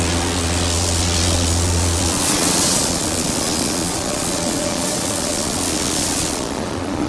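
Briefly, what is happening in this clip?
Weld pipe roll forming line running: a steady hiss over machine noise.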